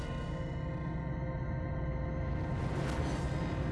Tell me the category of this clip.
Sound effects > Other